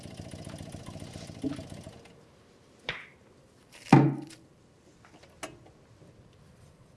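Acoustic guitar's last notes dying away over a steady low hum, then a small click and a sharp hollow knock with a short low ring as the guitar is set against the wall. The hum cuts off suddenly near the end.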